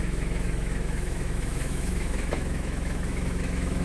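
Mitsubishi L300 pickup engine idling steadily.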